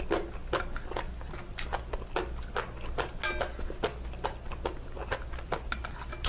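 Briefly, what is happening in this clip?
Mouth sounds of eating spicy cold noodles in broth: steady chewing and lip smacks.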